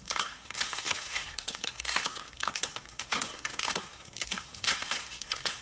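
Hatchet chopping into a standing tree trunk: a steady run of sharp blows, about two a second, cutting through the bark into the wood.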